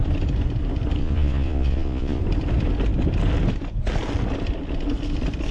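Mountain bike riding down a dirt trail: wind buffeting the microphone over tyres rolling and the bike rattling on rough ground. The rattle and hiss drop out briefly about three and a half seconds in.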